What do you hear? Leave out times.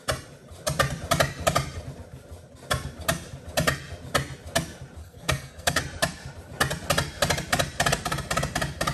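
1922 Fordson tractor's four-cylinder engine running rough, firing in a quick uneven rhythm.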